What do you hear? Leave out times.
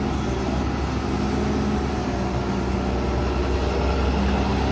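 Doosan 140W wheeled excavator's diesel engine running steadily under load as it digs and swings soil, with a few sharp knocks from the bucket.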